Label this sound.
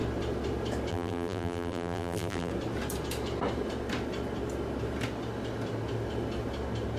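wire handling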